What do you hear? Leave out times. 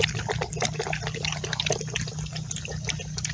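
Litter of pitbull puppies eating together from one bowl of kibble: a dense, continuous run of small wet smacking, lapping and crunching clicks.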